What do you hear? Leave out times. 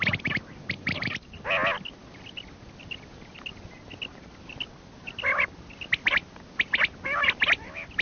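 Quail calling in quick, irregular bursts of short raspy calls.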